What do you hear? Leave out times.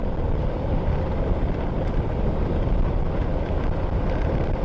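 Heavy wind buffeting on the camera microphone of a moving motorcycle, over a steady engine and road rumble from the surrounding motorbike traffic.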